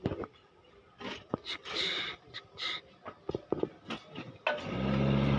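A few light handling clicks and rustles, then a sharp click about four and a half seconds in as a small electric forge blower is switched on; its motor starts humming steadily and grows louder as it spins up.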